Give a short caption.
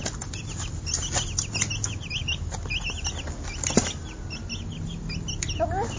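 Naked-neck (ayam botak) chicks peeping in quick clusters of short high calls, over a low steady hum.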